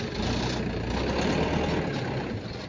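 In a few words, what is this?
truck engine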